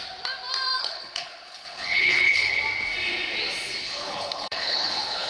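Box lacrosse play in an arena: sharp clacks and taps of sticks and ball in the first second and a half, under the voices of spectators and players. A high held note sounds for about a second starting near two seconds in.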